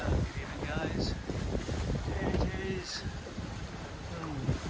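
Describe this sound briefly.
Wind buffeting the microphone over the rush of waves along a sailing catamaran's hulls, swelling and easing as the boat rolls.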